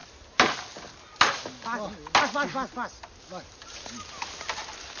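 Machete chopping into a felled bamboo pole: three sharp strikes less than a second apart, then lighter taps, with a voice in between.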